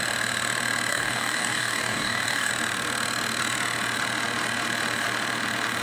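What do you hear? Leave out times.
Milling machine running and taking a facing cut across the warped base flange of a Tillotson carburetor to bring it flat.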